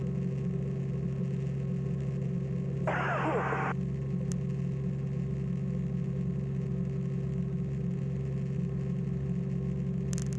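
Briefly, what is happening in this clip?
Light aircraft's engine drone heard inside the cabin, a steady hum with a constant low pitch.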